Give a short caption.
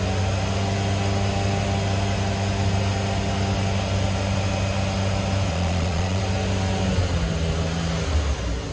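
Mazda MPV's 2.3-litre petrol engine idling steadily while it warms up.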